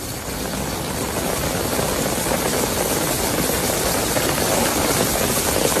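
Heavy rain falling as a steady, dense hiss that swells over the first second or so, then holds.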